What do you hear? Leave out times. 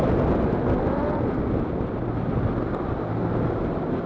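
Toyota 2JZ straight-six with a large T78 single turbo, in a Nissan Silvia S15 being drifted: the engine runs loud at high revs, its pitch climbing and dropping again and again as the throttle is worked.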